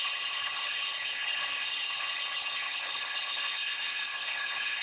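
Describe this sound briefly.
Dremel 4000 rotary tool with a porting bit running at high speed, grinding the ports of a Chinese 80cc two-stroke bicycle engine cylinder: a steady high whine over a grinding hiss.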